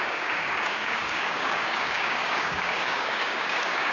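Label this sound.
applause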